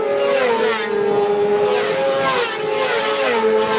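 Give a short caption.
600 cc racing sport-bike engines at full throttle, several bikes together, revving up and shifting up through the gears: the pitch climbs, drops sharply at each gear change, and climbs again, over and over.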